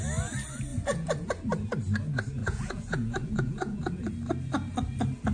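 A woman laughing in a long run of short, quick bursts, about four a second.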